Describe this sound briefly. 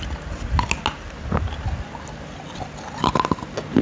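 Close-miked eating.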